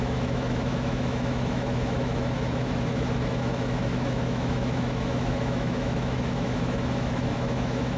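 Spirit box sweeping through radio frequencies: a steady static hiss with an even low hum underneath.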